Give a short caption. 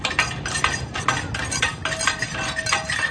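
Sugarcane juice crusher running, its ridged steel rollers crushing cane, with a continuous rapid metallic clinking and jingling.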